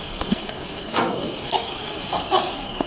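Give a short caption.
Forest ambience.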